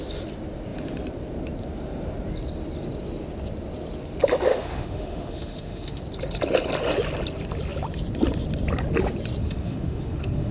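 Hooked carp splashing and thrashing at the water's surface close to the bank as it is played into the landing net, with sharp splashes about four and a half and six and a half seconds in and smaller ones after, over a steady low rumble.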